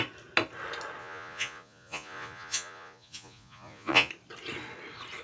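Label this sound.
cutlery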